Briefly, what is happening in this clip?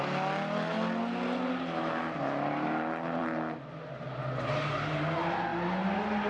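Nissan 350Z and Silvia S14 drift cars sliding, their engines revving up and down over and over, with tyres squealing.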